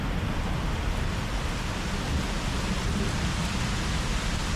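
Steady rain during a thunderstorm, with a low rumble of distant thunder running underneath and no sharp crack.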